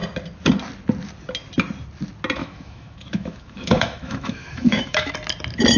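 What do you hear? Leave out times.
Metal tire irons clinking, knocking and scraping against a lawn tractor's wheel rim as the tire bead is pried off, an irregular run of sharp metallic clinks, a few of them ringing briefly.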